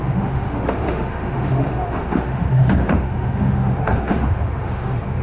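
Miniature railway train running: a steady low engine hum with wheels clicking and knocking over the rails.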